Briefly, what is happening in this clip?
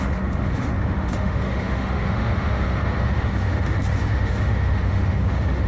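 Scania truck running steadily while its folding loading ramps are lowered.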